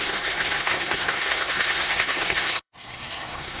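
Steady rush and splash of running water from a small waterfall where a culverted side stream pours into a shallow river. The sound cuts off suddenly about three seconds in and comes back quieter.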